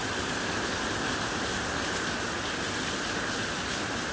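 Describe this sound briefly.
Steady rain from a hurricane's outer band pouring down, an even, unbroken hiss of falling drops.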